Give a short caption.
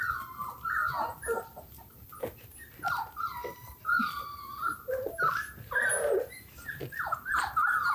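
Five-week-old German Shorthaired Pointer puppy whimpering: a steady run of short, high whines, many of them falling in pitch.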